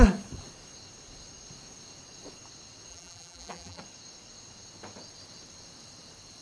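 Crickets chirping steadily and faintly in a night ambience. At the very start a loud low rumble cuts off abruptly with a quick falling sweep, and a few faint soft knocks come through the middle.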